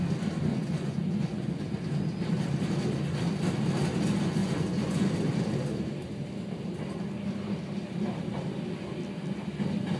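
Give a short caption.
Hakone Tozan Railway electric train running on the mountain line, heard from inside the front car.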